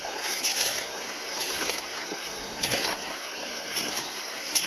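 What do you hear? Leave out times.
Footsteps wading through a shallow river.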